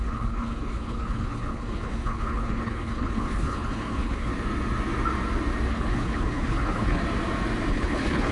Fu Hsing Kang MRT station - Waiting